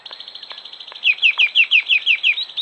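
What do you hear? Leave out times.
A bird singing.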